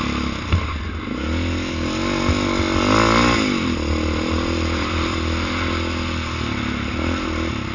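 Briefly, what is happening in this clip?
Sport ATV engine revving up and easing off several times as the quad is ridden over a rough dirt trail, with clattering and scraping from the machine over bumps and through brush.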